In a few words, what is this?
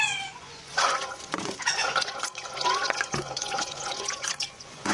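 knife chopping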